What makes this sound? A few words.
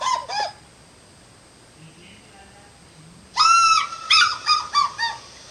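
eagle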